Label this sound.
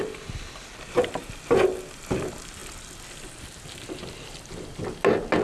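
frying pan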